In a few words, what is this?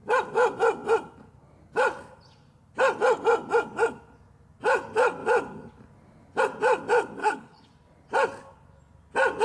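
dog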